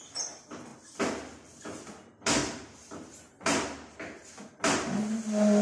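Work noise from fitting mirror panels: a series of knocks and scrapes about once a second, with a short held tone near the end.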